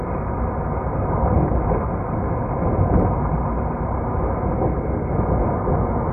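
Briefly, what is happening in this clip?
Steady, deep, unbroken noise of a vehicle on the move.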